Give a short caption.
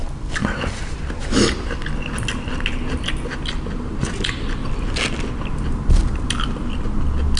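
Close-miked eating sounds: a man chewing with his mouth, with irregular wet smacks and clicks.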